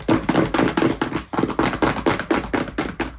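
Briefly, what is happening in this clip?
Fingers tapping and patting on a cardboard product box.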